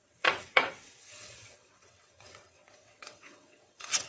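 Two sharp knocks, then near the end a plastic spoon scraping and clicking against a glass bowl as it starts stirring icing sugar into mayonnaise.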